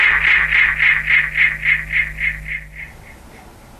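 A dub echo tail: one short sound repeating about four times a second through a delay effect, each repeat quieter, fading out and gone about three seconds in as the tune ends.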